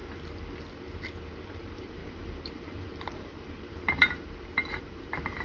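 A toddler's spoon clinking and tapping against his bowl while he eats: a few light clicks about three seconds in, then a cluster of sharper ringing clinks a little after four seconds and several more near the end, over a steady low hum.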